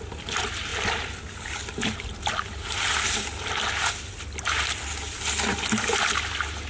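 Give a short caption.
Bare feet and hands splashing and squelching through shallow muddy paddy water, trampling dry rice straw.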